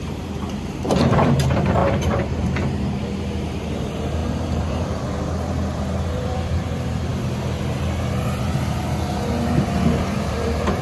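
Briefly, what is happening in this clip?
Heavy diesel construction machinery running steadily, with repeated knocks and thuds scattered through it.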